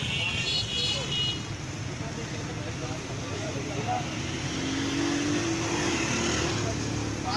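Street traffic: vehicle engines running steadily close by, with voices in the background. A high tone sounds for about a second and a half near the start.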